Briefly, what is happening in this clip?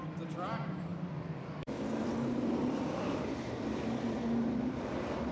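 A pack of winged sprint cars' V8 engines running hard and passing in a loud, rising and falling wall of sound.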